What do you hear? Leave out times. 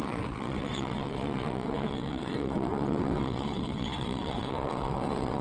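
Jet noise from a KAI T-50 trainer's single turbofan as it flies a display.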